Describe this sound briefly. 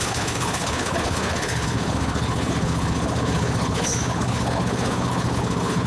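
Husqvarna ride-on lawn mower engine running.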